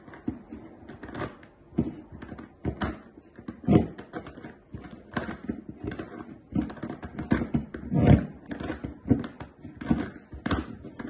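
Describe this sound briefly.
Plastic GAN Megaminx being turned one-handed on a wooden tabletop: quick, irregular clicking and clacking of its faces turning.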